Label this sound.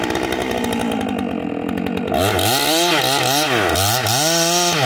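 chainsaw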